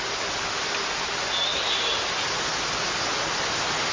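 Steady rushing wind noise with an uneven low rumble, wind buffeting the microphone on the open deck of a moving boat. A brief faint high tone sounds about halfway through.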